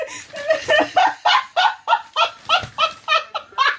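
Small dog barking in quick, evenly spaced yaps, about four a second.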